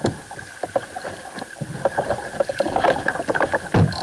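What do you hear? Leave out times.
Irregular knocks and bumps of gear and hands against a fishing kayak while a large kingfish is being landed.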